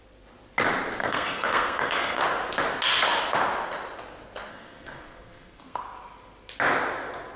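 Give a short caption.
A table tennis ball clicking back and forth off rackets and the table in several rallies.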